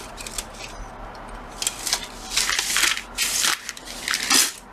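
Clear plastic wrapping crinkling and thin wooden dowels clicking together as they are handled: a few light clicks, then a run of loud rustling bursts from about two seconds in.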